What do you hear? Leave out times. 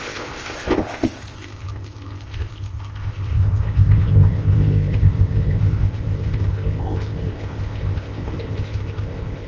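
Water running from an inlet pipe into a sewage pump chamber, a steady trickle and splash.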